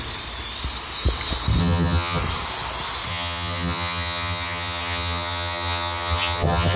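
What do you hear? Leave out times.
A small UDI RC quadcopter's motors and propellers whine high-pitched as it flies, the pitch wavering as the throttle changes. Scattered short low thumps are mixed in.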